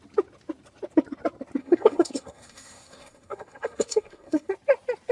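Spotted hyena giggling: two runs of rapid, short yelping notes, about six a second, with a pause of about a second between the runs.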